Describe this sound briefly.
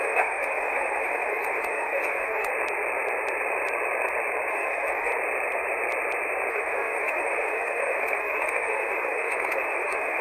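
Shortwave receiver hiss on an open 20-metre single-sideband voice channel with no station transmitting: steady, narrow band noise with a few faint clicks of static.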